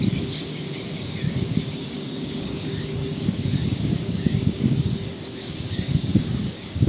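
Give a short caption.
Summer insects droning steadily in a high band, with faint chirps now and then.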